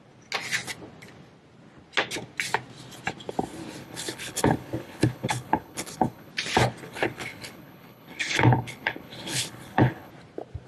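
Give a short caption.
Stiff blank pages of a new hardbound sketchbook being turned and pressed flat by hand: scattered short paper rustles and soft knocks of the book on the desk.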